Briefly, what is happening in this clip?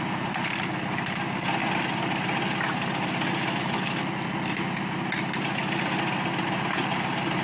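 Hakotrac 1900D compact tractor's diesel engine running steadily as it drives a homemade screw-cone log splitter. Sharp cracks and splintering of firewood come several times as the spinning cone bores into logs and bursts them apart.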